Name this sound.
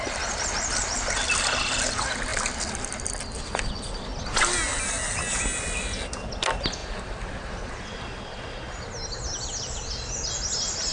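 birds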